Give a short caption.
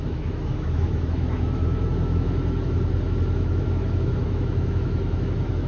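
City bus engine and drivetrain running, heard from inside the bus, with a steady low hum.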